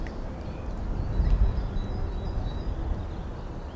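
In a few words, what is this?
wind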